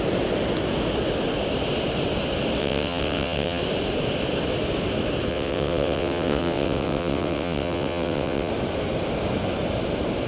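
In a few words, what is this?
stream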